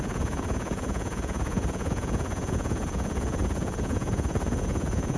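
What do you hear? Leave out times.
Steady helicopter rotor and engine noise: a dense low rumble with a thin, steady high whine above it.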